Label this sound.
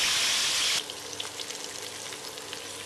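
frying food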